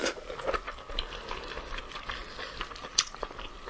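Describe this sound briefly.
Close-miked eating of braised sheep's head: meat being torn apart by plastic-gloved hands and wet chewing and biting.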